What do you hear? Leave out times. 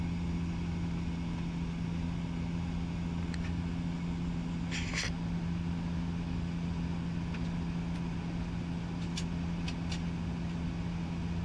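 Steady drone of a turboprop airliner's engine and propeller heard inside the cabin, a level hum over a low rumble.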